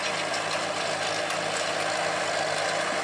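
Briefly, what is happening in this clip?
Small vintage tractor engine running steadily while pulling a side-delivery hay rake, with the rake's tines and iron frame rattling and clicking.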